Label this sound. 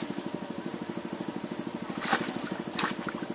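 engine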